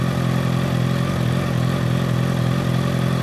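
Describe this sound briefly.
2022 Suzuki Hayabusa's 1340 cc inline-four engine idling steadily through a full Akrapovic exhaust system.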